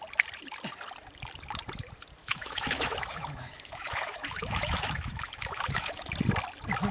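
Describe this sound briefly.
Shallow muddy water sloshing and splashing irregularly as a person wades and gropes through it with his hands.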